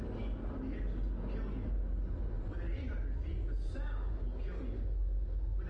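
Speech played over the pre-show's loudspeakers, on top of a steady deep rumble that runs underneath.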